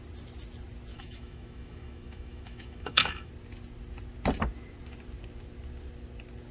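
A few faint, light clicks and taps from small objects being handled. The sharpest click comes about three seconds in and a dull knock about four and a half seconds in.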